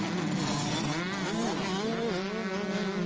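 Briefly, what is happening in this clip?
Several 125cc motocross bikes racing past, their engines revving up and falling back in overlapping waves as riders open and close the throttle, over a steady low engine drone.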